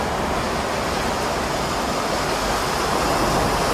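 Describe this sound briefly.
Heavy rain falling over city traffic: a steady hiss of rain mixed with the wash of passing cars.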